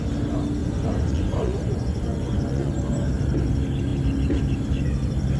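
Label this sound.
rooster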